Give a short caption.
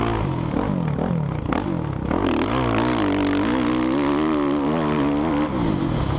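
Dirt bike engine revving hard and backing off over and over, its pitch repeatedly climbing and dropping as the rider accelerates and rolls off the throttle around the motocross track, heard from a helmet-mounted camera.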